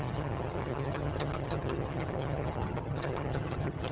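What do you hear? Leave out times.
Double-headed 12¼-inch-gauge miniature steam train running along the line: a steady rumble from the locomotives and coaches with many small clicks from the wheels on the track.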